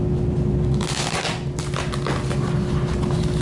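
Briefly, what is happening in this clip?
Plastic and foam packing wrap being slit with a folding knife and pulled apart by hand: scattered crinkles, rustles and sharp clicks.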